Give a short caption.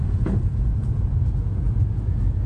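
A car driving: a steady low rumble of road and engine noise.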